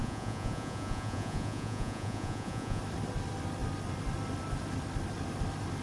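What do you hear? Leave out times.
Combine harvester's engine and unloading auger running steadily while wheat pours from the auger spout into a trailer.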